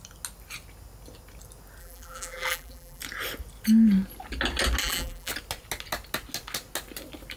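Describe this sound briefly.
Close-up eating sounds: chewing tofu.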